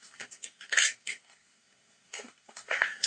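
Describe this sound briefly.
Clear plastic trading-card pack packaging crinkling and crackling in the hands as it is worked open, in irregular short crackles.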